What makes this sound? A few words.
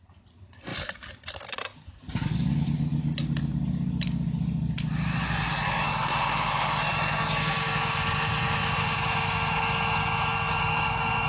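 heat gun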